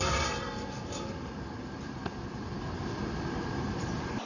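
A steel lid is set down on a large aluminium daig (cooking pot) with one ringing metallic clang about a quarter second in. Under it runs the steady low rumble of the burner flame beneath the pot, which changes near the end.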